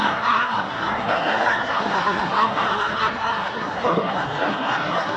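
A crowd of many voices laughing and chattering at once at an even, loud level, as in a comedy laugh track.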